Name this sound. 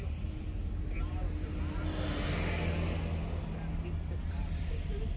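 car interior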